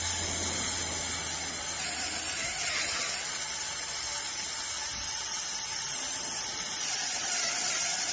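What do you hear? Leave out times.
Silage round baler and packing machine running: a steady motor hum under a wide spread of mechanical noise.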